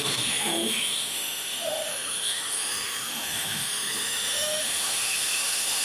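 Handheld electric grinder cutting into a concrete wall, a steady gritty hiss with a thin high motor whine.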